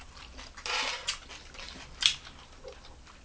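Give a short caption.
Close-miked chewing and biting of a spicy seafood bulgogi of squid, shrimp and beef tripe, with scattered clicks of utensils against the pot.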